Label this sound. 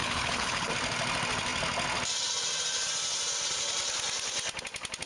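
circular saw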